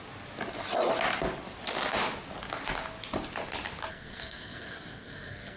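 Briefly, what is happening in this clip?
Plastic cling film crinkling as it is stretched and pressed over the rim of a glass bowl.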